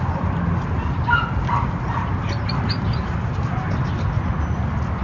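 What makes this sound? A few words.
dog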